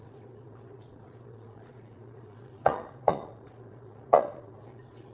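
A spatula knocks sharply three times against glass dishware, two close together and a third about a second later, while the egg and hash brown mixture is scraped from a glass bowl into a casserole dish.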